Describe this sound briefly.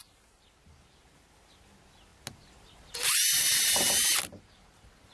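Handheld electric drill boring small holes into a softwood board, run in six separate bursts.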